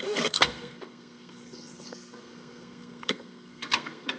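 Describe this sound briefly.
A few scattered light clicks and taps of a steel hydraulic line and its compression nut being handled and positioned by hand at the tractor's rear axle fitting.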